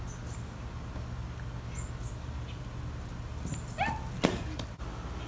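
Steady low outdoor rumble with faint high chirps now and then. About three and a half seconds in comes a short rising squeal, followed by a single sharp click.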